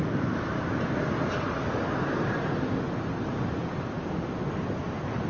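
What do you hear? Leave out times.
Hokuso Railway 7500 series electric train running along the track toward the listener, a steady, continuous running noise.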